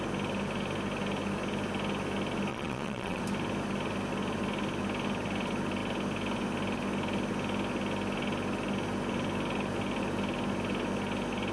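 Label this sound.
vending machine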